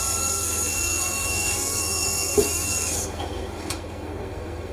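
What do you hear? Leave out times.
High-pitched whine of an RC model forklift's 360° lift servo raising the loaded forks. It climbs in pitch as the servo spins up, runs steadily.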